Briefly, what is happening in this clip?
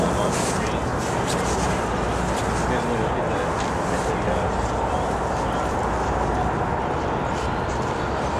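Two GE CW44AC diesel-electric locomotives, each with a 16-cylinder engine, working a freight train at low speed some way off: a steady low rumble.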